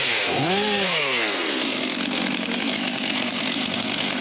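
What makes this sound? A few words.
chainsaw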